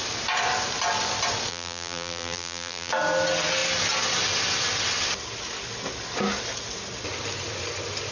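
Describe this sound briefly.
Burger patties and bacon sizzling on a flat-top griddle: a steady frying hiss, broken by a few short clicks and scrapes of a spatula.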